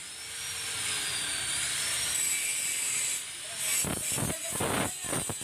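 Workshop power tool: a high whine that drifts up and down in pitch, then a run of rough scraping strokes in the last two seconds.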